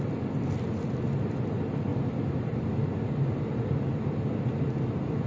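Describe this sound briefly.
Steady drone of an airliner cabin in flight: even engine and air noise, strongest in the low range, with no change in level.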